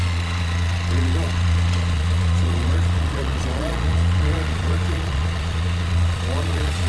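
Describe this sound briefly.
Can-Am Spyder F3-S's 1,330 cc liquid-cooled Rotax three-cylinder engine idling steadily, just after being started.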